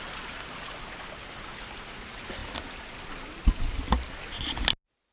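Rainwater flowing and trickling in a small stream, a steady rush of water. A couple of low thumps come near the end, and the sound cuts off abruptly about five seconds in.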